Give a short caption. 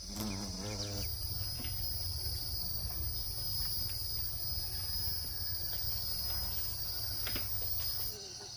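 Insects chirping steadily in a high-pitched drone, with occasional short bird calls.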